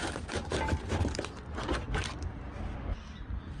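Cardboard box rustling and scraping, with a run of knocks and clicks as a pair of steel jack stands is pulled out of it; the knocks come thickest in the first two and a half seconds and then die down.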